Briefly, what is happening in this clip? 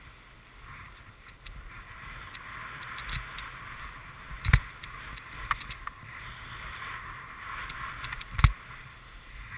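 Snowboard sliding and carving through soft snow, a steady hiss of the board on snow with rumble underneath. Several sharp knocks break through as the board rides over bumps, the loudest things heard.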